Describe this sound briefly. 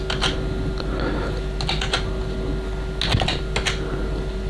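Typing on a computer keyboard: short, irregular bursts of key clicks with pauses between, over a steady low hum.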